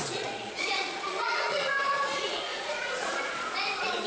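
Many children shouting and calling out at play, their voices overlapping with louder calls about one and a half seconds in, reverberating in an indoor swimming-pool hall.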